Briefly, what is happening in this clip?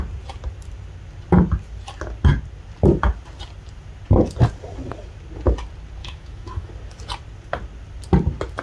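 High-heeled sandals knocking on a hard floor as the wearer steps and shifts her feet.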